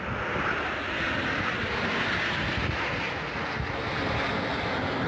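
Jet engines of a formation of small aerobatic jets flying overhead, a steady rushing noise that swells slightly about one and a half seconds in.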